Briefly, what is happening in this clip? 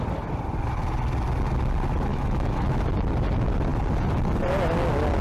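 Motorcycle running steadily along a road, with wind rumbling over the microphone.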